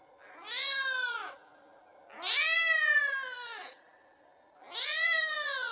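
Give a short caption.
Kitten meowing, calling for its mother to be fed.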